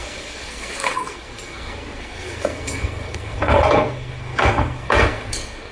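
Water poured from a glass trickling faintly into an aluminium pressure cooker of rice, then the cooker clunking and scraping on the gas-stove grate three times as it is set on the burner.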